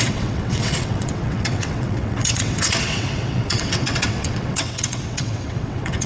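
Socket wrench tightening a lock nut on a metal diagonal brace: irregular metallic clicks and clinks in short runs, the loudest about two and a half seconds in.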